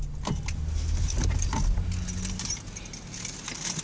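Car keys on a lanyard jingling at a Jeep's ignition: a few light jingles and clicks. A low steady hum fades out about two and a half seconds in.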